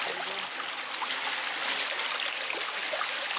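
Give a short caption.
Water rushing and splashing along the hull of a moving motorboat, with a low steady hum underneath.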